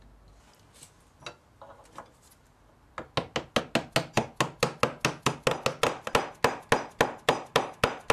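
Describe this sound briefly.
Hand work on a wooden tool handle.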